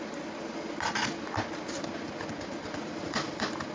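A few sharp metallic clicks and taps: a Phillips screwdriver and small screws knocking against the aluminium bottom case of a unibody MacBook Pro as its cover screws are started. The clicks come in two small groups, about a second in and a little after three seconds.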